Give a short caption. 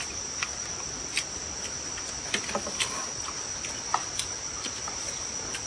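Steady, high-pitched drone of an insect chorus, crickets or cicadas, holding one pitch throughout. Scattered light clicks run over it.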